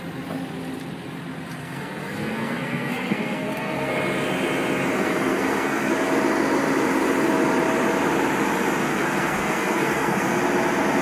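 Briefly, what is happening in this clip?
Diesel engines of an excavator and a Kubota compact track loader running hydraulic screening and crusher buckets.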